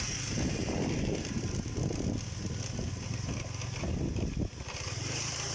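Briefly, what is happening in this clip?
Small motorbike engine running steadily while riding over a dirt track, with wind rumbling on the microphone.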